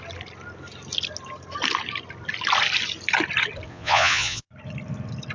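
Water splashing and dripping against a small outrigger boat, with three louder splashes in the middle. The sound cuts out for an instant about four and a half seconds in, then goes on as a lower, steadier water noise.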